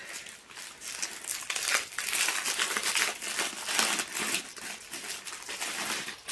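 Crinkling wrapping being handled and pulled from a sketchbook: a dense run of crackles that stops suddenly at the end.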